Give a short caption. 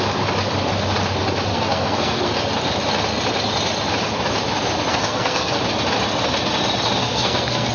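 Meter-gauge passenger train rolling past, its coach wheels clattering over the rail joints.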